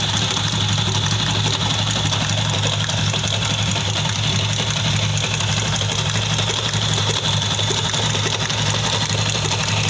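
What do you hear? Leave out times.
Yamaha Y15ZR's 150 cc single-cylinder engine idling steadily, making the abnormal noise the owner wants diagnosed.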